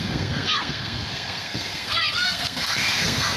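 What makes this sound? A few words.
surf splashing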